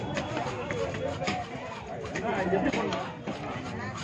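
Knife scraping the scales off a pomfret on a wooden block in quick, uneven strokes, each a short sharp scrape, with people talking close by throughout.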